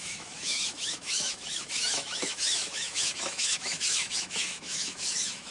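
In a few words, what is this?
fishing pole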